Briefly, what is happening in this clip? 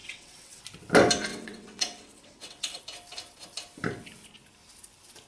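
Metallic clinks and knocks as a wheel is hung on the hub and its lug nuts are started.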